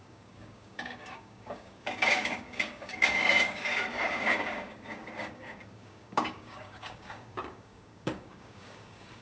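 Metal scraping and clattering of a toaster oven's wire rack and tray as bread is loaded in, then a few sharp clicks, the last as the Balmuda toaster oven's door is shut.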